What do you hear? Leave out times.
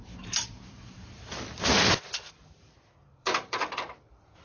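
Sharp metal clicks and clinks as a heated crankshaft timing sprocket is worked onto the crank snout of a Chevy 454 big-block.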